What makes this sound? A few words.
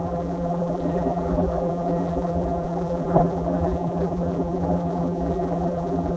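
background noise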